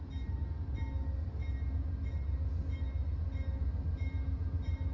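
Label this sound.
train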